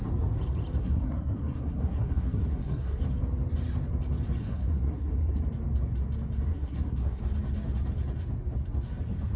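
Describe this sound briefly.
Train running on the rails: a steady, heavy low rumble with faint hum and a few light wheel clicks.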